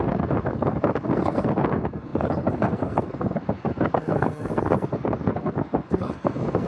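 Wind buffeting the microphone in a moving car, with a loud, uneven rumble over road noise.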